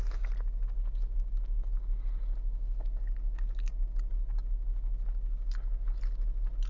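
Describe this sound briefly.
Close-miked biting and chewing of a barbecue burger.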